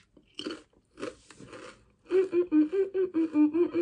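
A few crunchy bites and chewing of a crisp snack, followed from about halfway by a woman humming a tune with her mouth full.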